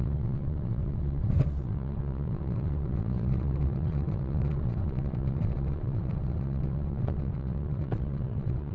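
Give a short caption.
Steady low drone inside the cabin of a Boeing 777-300ER airliner in flight, engine and airflow noise.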